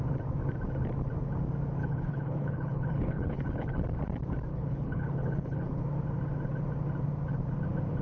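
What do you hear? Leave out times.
1979 Ford Mustang Pace Car driving at a steady cruise, heard from inside the cabin: a continuous drone of engine and tyre noise. The engine is still being run in.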